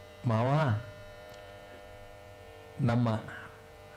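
A man's voice singing two short, wavering phrases of verse, about half a second in and again near the end. Between them a steady electrical mains hum from the recording's sound system.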